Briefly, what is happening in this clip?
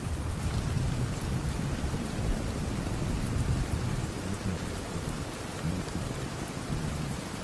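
Steady rain pattering, with an uneven low rumble underneath.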